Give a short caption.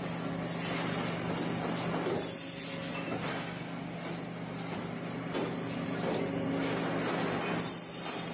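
CNC pipe punching machine running: a steady machine hum.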